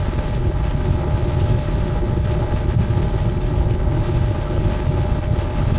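Steady hiss and electrical hum with a few faint steady tones: the noise of a blank video signal. One click about two and a half seconds in.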